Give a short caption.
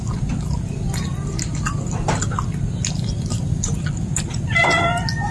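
A cat meowing several times.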